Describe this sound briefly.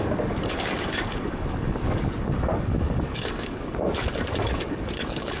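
Riding an e-bike on city streets: a steady rumble of road and wind noise.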